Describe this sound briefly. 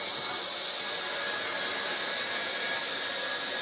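Hot-air plastic welding gun blowing a steady high hiss while tacking the seams of a plastic filter box.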